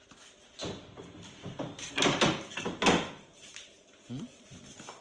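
A run of knocks and clatters from tools and a strip of wood being handled on a workshop bench, loudest in a cluster about two to three seconds in.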